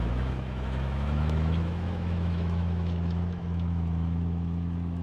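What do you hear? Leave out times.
Mercedes Unimog U1700L truck's six-cylinder diesel engine working at low speed over loose rocks, with stones crunching and clicking under the tyres.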